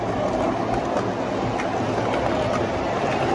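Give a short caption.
O gauge model R188 subway train running along three-rail track.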